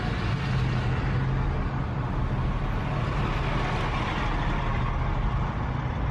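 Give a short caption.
Steady car engine and road noise, heard from inside a moving car.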